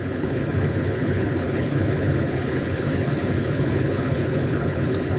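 A beef and apple-gourd (tinda) curry bubbling in a pot over a gas burner: a steady, low rumbling hiss with no breaks.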